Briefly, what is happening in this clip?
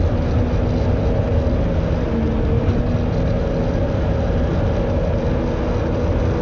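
Jet boat engine running steadily at speed, its pitch shifting a little now and then, over the rush of river water along the hull.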